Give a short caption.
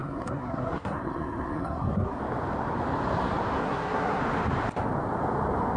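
Slow freight train rolling by.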